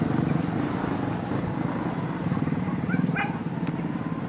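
Motorbike engines running slowly in a steady low hum, with hunting dogs giving a few short barks about three seconds in.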